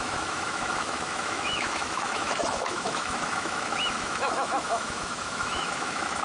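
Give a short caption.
Great skua tearing at a mackerel on calm sea water: scattered small splashes and pecks over a faint, steady background.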